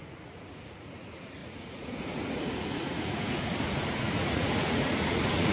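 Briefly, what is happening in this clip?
Hurricane wind and heavy rain.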